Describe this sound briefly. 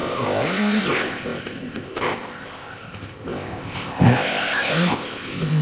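KTM 250 SX two-stroke motocross bike being ridden hard, its engine revving up and backing off repeatedly as the rider works the throttle through jumps and corners, loudest when it passes close.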